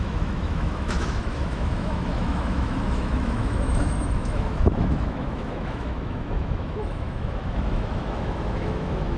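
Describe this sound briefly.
Traffic noise of a busy city street, with motor vehicles passing steadily.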